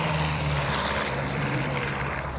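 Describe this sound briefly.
Twin piston engines and propellers of an Aero Ae-145 making a low flypast. The sound grows louder.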